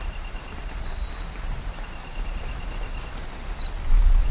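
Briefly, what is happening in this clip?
Amazon rainforest at night: a steady hiss of rain and a chorus of insects.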